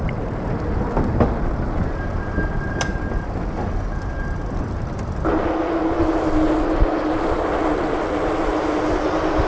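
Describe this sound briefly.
Riding noise from a Super73 electric bike on a paved path.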